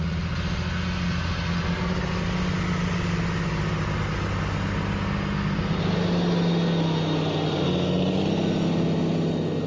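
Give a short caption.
John Deere tractor engine running steadily under load while it pulls a disc harrow through the field.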